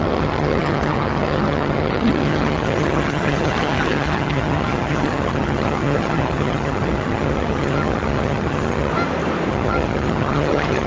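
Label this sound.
goose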